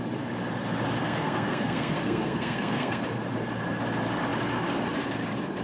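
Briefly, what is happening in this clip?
A CrossCountry Class 220 Voyager and Class 221 Super Voyager diesel-electric multiple units run into the platform and slow down. Their underfloor diesel engines keep up a steady low hum, and a thin steady high squeal rides over the loud rumble of the wheels on the rails.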